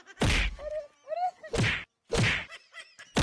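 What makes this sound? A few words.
whack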